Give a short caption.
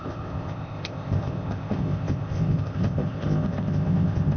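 Beech 18 aircraft engine and propeller running, heard from inside the cabin.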